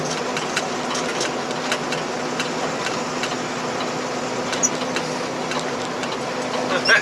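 Steady road and engine noise inside a moving car's cabin, with a low steady hum underneath. A voice comes in near the end.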